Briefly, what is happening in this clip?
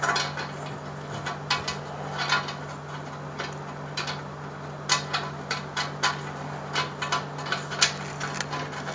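Scattered, irregular small metal clicks and clinks as washers and nuts are fitted by hand onto the heating-element terminal bolts inside a steel sterilizer drum, over a steady low hum. A couple of dull bumps come late on as the drum is handled.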